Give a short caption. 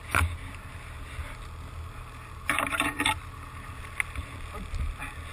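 Sled gliding through deep powder snow with a low rumble underneath.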